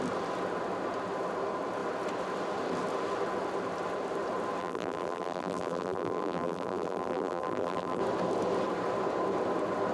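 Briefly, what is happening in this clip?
Car driving at speed on an expressway, heard from inside the car.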